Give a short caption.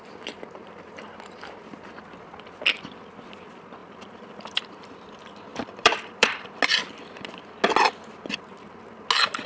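Close-miked eating sounds.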